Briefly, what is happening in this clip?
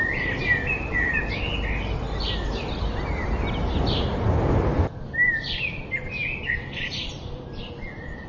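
Several songbirds chirping and singing in quick, overlapping short notes and trills.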